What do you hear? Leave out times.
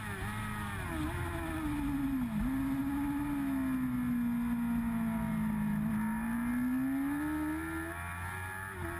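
Racing motorcycle engine heard on board at race pace, its pitch swinging up and down with the throttle through the corners.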